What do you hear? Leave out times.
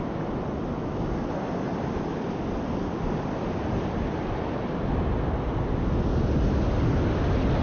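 Ocean surf washing on a rocky shore, with wind on the microphone.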